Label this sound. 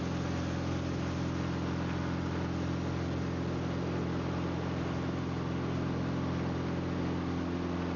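aircraft engine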